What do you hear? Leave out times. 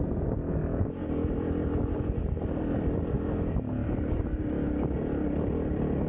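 Dirt bike engine running while riding along a trail.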